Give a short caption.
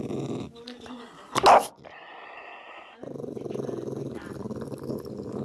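Cavalier King Charles Spaniel growling over his bone in four long, rumbling growls, the low grumbling of a dog guarding a chew from whoever comes near. There are two short, sharp, louder sounds between the growls.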